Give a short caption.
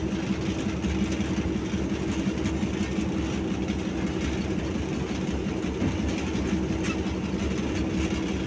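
The cab of a PHA-20 diesel locomotive running at speed: a steady engine drone with a constant hum, under the rumble and clatter of the wheels on the track.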